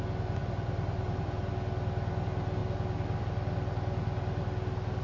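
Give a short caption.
Four Eminence Gamma 15A 15-inch woofers in two Kustom KSE-215H cabinets, driven with a 15 Hz sine wave at 525 watts each, pump their cones near their mechanical excursion limit (Xlim). They make a steady low drone, along with the whir of the hot Class H amplifier's cooling fan.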